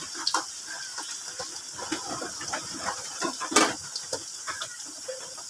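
Chopped onion frying in hot oil in an iron karahi: a light, steady sizzle with many small crackles and one sharper pop about three and a half seconds in, as the onion browns.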